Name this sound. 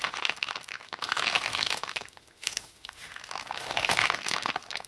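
slime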